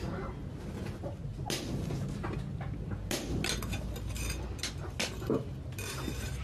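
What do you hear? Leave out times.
Hand hammer striking the red-hot edge of a leaf-spring steel cleaver blade on a round metal post anvil.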